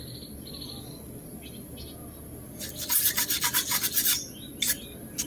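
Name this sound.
brush scrubbing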